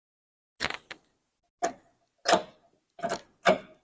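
Sharp metallic clicks and knocks, about six at uneven spacing, from steel parts being handled and set in place on a shop press: a hydraulic cylinder's rod eye, round stock and steel blocks knocking together.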